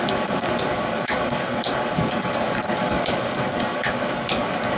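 Typing on a computer keyboard: faint, irregular key clicks, some in quick runs.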